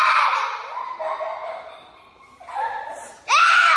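A girl's high-pitched wordless yell trailing off in the first half-second, then a second short high yell that rises and falls near the end.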